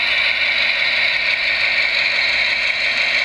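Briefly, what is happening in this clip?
HO scale F7A locomotive's ESU LokSound decoder playing a steady EMD 567 diesel running sound through its small speaker, mixed with the whir of the model's motor and wheels as it pulls a train of double-deck coaches along the track.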